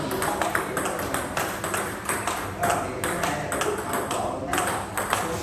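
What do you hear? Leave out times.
Table tennis ball rallied forehand to forehand: a steady run of sharp clicks as the ball strikes the paddles and bounces on the table. Voices talk in the background.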